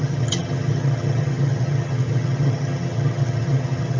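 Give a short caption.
Steady low hum of a computer fan.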